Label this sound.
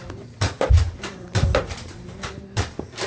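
clicks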